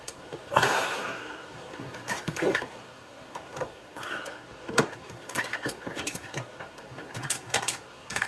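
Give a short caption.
Irregular small clicks, taps and scrapes of hands and a screwdriver working wire through the connector of a plastic under-cabinet light fixture.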